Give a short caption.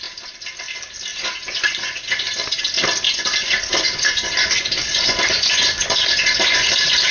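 Oil with a little water heating in a wok, sizzling and crackling with scattered pops as the water boils off.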